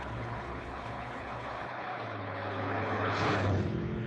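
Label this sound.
car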